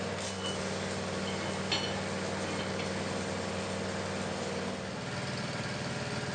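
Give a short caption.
Metal-turning lathe's motor running steadily.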